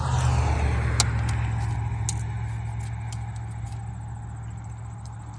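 A low rumble that swells about half a second in and then slowly fades, with a few faint clicks over it.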